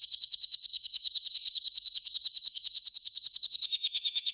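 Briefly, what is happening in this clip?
Lovebird giving its long chattering trill, the 'ngekek panjang' that bird-keepers prize.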